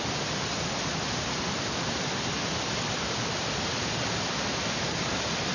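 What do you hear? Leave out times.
Waterfall on a mountain creek: a steady rush of water cascading over rocks.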